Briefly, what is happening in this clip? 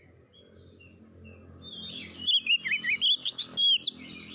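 Oriental magpie-robin (kacer) singing.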